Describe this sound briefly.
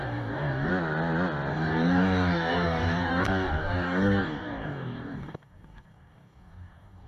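Yamaha WR250F dirt bike's single-cylinder four-stroke engine revving up and down under load as it climbs.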